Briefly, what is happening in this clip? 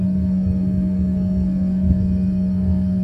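Cabin noise of an Embraer ERJ-135 taxiing: the steady hum of its rear-mounted Rolls-Royce AE 3007 turbofans at taxi power, over an uneven low rumble as the airliner rolls along the taxiway.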